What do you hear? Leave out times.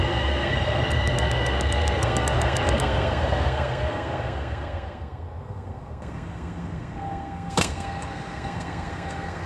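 Toronto subway train (TTC Line 1) pulling into an underground station.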